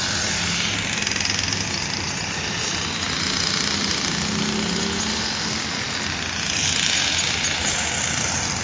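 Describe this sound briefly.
Steady outdoor background noise with the faint hum of distant road traffic, its pitch drifting slowly.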